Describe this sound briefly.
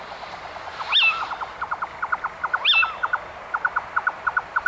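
Night birds calling, taken for owls.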